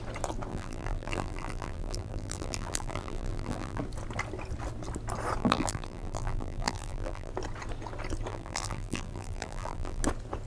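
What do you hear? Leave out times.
Close-miked chewing and biting on a mouthful of tomato spaghetti.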